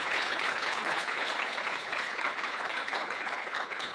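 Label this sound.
applause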